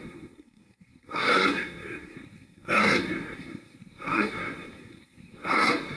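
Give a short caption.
A man breathing heavily close to the microphone.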